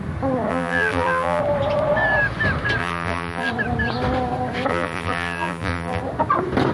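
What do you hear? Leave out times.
Aseel chickens clucking and calling, a busy run of short calls.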